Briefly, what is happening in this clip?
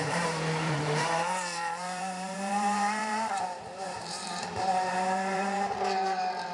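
Renault Clio rally car's four-cylinder engine driven hard through a tight bend, its pitch rising and falling with throttle and gear changes, with bursts of tyre squeal.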